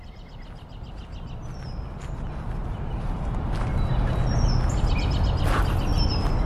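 Outdoor ambience fading in from near silence: a low rumble of background noise growing louder, with birds chirping in short quick series throughout.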